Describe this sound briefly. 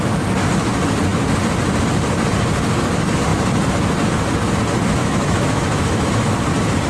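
Shay No. 11, a geared steam locomotive, running under steam with its exhaust and running gear making a loud, steady noise close up.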